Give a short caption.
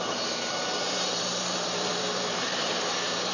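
Table saw running with a steady motor hum while a batch of small wooden blocks is fed through the blade with a push stick, the blade rasping through the wood as it cuts a slot in each block.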